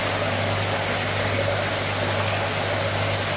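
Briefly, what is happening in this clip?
Water running and splashing steadily in koi holding tanks, with a steady low hum underneath.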